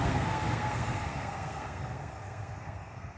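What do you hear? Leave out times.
Two Class 187 (Bombardier TRAXX) electric locomotives coupled together, running light with no train, passing by on the track.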